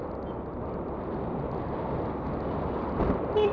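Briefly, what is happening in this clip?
Wind rushing over the microphone of a camera riding on a moving scooter, over the scooter's engine and road noise, growing steadily louder; a low steady engine hum runs beneath.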